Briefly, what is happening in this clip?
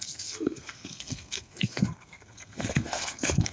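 A goat eating feed from a bowl.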